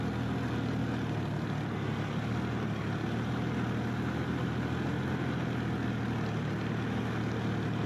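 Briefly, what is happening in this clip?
Sonalika DI-50 RX tractor's diesel engine running steadily as the tractor drives.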